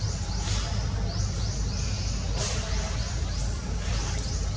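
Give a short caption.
Outdoor forest ambience.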